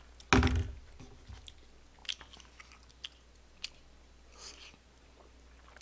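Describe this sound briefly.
Close-miked chewing and mouth sounds of a person eating chewy tteokbokki rice cakes: scattered wet smacks and small clicks throughout.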